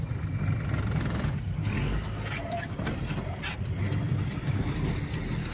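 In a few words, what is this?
truck engine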